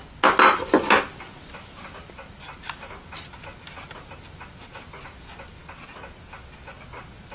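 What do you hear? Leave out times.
Taig micro lathe running with a steady motor hum and whine.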